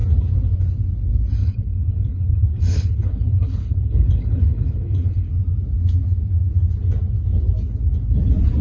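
Steady low rumble of a passenger train in motion, with scattered short clicks and one brief sharp, high noise about two and a half seconds in.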